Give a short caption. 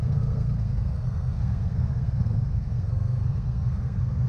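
Motor scooter riding slowly through stop-and-go traffic, heard from the rider's seat: a steady low rumble of its engine and road noise, with surrounding traffic.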